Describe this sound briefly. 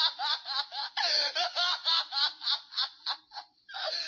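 A man's exaggerated "evil laugh".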